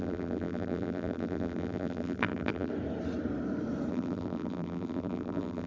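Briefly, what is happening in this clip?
The air-driven hydraulic pump of a portable rivet-setting press runs with a hiss and a steady whine while it squeezes a 3/8-inch hot rivet head under up to 12 tons.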